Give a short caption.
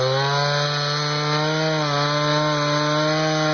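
Jonsered 2091 93 cc two-stroke chainsaw with a rip chain, mounted in a chainsaw mini mill and running at full throttle while ripping lengthwise through a pine cant.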